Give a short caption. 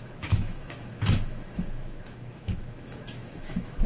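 Trading cards being handled and sorted: a few soft taps and flicks as cards are slid off the stack and set down.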